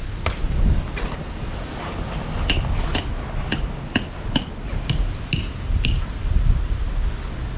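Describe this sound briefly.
A hammer driving metal tent pegs for a canvas swag.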